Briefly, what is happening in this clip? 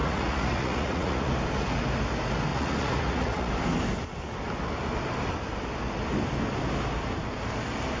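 Double-decker diesel bus's engine running as it pulls away.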